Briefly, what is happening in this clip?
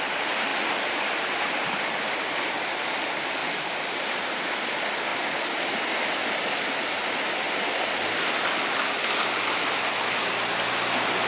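The River Torridge in spate after heavy rain: swollen, muddy floodwater rushing steadily over and around rocks.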